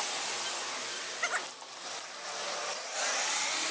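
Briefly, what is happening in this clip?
Passing motor traffic.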